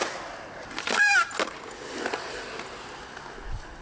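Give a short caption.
Skateboard wheels rolling and carving on a concrete bowl, broken by repeated sharp clacks of the board hitting the concrete.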